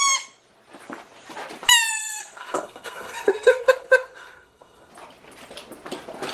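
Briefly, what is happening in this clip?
Dogs at play over a toy.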